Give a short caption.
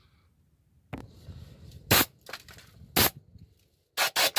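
Aerosol spray can.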